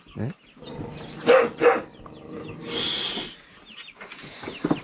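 A small puppy barks twice in quick succession about one and a half seconds in, over faint peeping from young chickens in a plastic crate. A short rustling burst follows about a second later.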